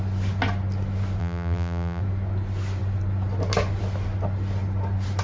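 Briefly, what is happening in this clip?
A steady low hum with a few light plastic clicks and taps from a formula scoop and can being handled.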